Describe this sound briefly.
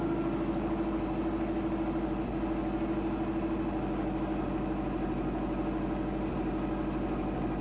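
Inboard-outboard boat engine running at a steady idle while fogging oil is dribbled into its carburetor for winter storage.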